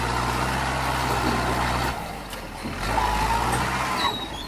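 Tractor engine running under load as its wheels spin in deep mud. The engine note drops away briefly about two seconds in, then picks up again with a faint whine.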